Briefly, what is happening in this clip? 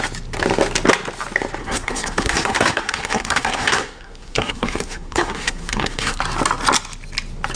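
Toy unboxing handling noise: cardboard packaging clicking and scraping as wire twist ties are untwisted from the insert, and a clear plastic bag crinkling.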